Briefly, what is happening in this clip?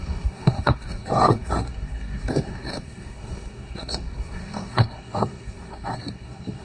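Fire bricks knocking and scraping against one another as they are stood on end and pushed into line: a handful of sharp knocks.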